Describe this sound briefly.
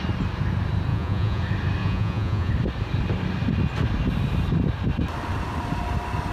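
Distant jet aircraft engines.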